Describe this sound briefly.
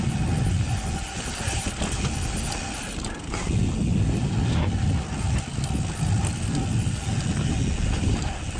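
Mountain bike riding down a steep, rough dirt trail: tyres on dirt and the bike rattling and knocking over bumps, over a heavy low rumble.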